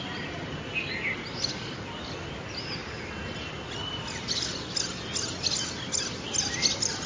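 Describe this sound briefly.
Small birds chirping and calling over a low outdoor background hum.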